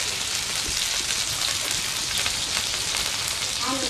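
Food sizzling in a pan over a wood fire: a steady frying hiss with fine crackles throughout.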